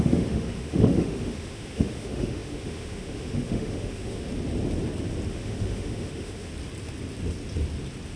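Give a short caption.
Thunder over steady rain.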